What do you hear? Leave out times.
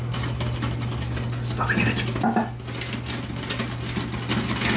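Royal manual typewriter being typed on: a quick, irregular run of metallic key strikes, over a steady low hum.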